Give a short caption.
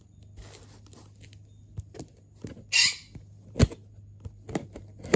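Cardboard shipping box being worked open by hand: scattered clicks, knocks and scrapes of packaging.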